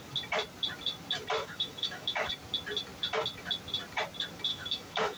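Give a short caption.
Pfeilkreuz flip-number desk clock ticking faintly and steadily.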